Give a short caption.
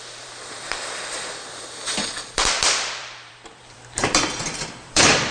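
Oxy-fuel cutting torch hissing steadily as it cuts a circle through steel plate.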